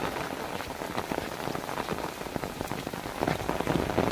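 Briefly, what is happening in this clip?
Steady rain pattering on a wet walkway and the surrounding trees, swelling and easing slightly.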